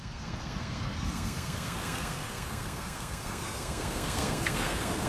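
Steady rush of ocean surf, swelling up over the first second or so and then holding even.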